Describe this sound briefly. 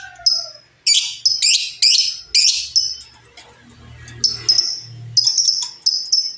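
Female lovebird calling.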